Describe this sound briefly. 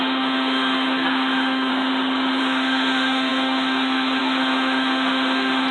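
Vacuum running with its hose held at the entrance hole of a bald-faced hornet nest, sucking up the hornets as they come out: a steady rushing with a steady low hum.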